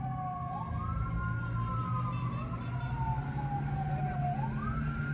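Fire brigade sirens wailing: one tone falls slowly over about three seconds and then sweeps quickly back up, twice, with a second siren tone overlapping it. A steady low engine hum runs underneath.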